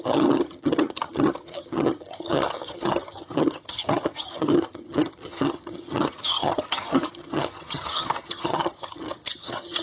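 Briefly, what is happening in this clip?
Chunks of hard crushed ice being bitten and chewed close to the microphone.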